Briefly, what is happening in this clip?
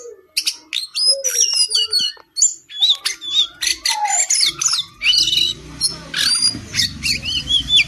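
Caged jongkangan songbird singing a long, varied run of quick chirps and whistled phrases, some notes sliding up and down.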